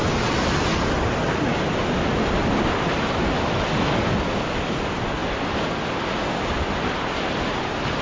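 Whitewater rapids rushing and churning around a kayak, a steady loud noise of turbulent water close to the microphone.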